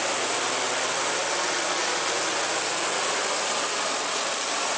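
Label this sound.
diesel generator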